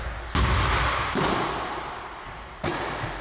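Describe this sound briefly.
Basketballs thudding and bouncing on a wooden gym floor.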